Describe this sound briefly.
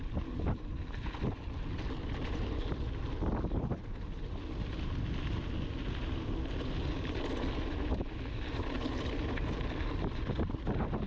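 Wind buffeting the microphone of a bike-mounted action camera as a mountain bike rides over rough ground, with frequent rattles and knocks from the bike throughout.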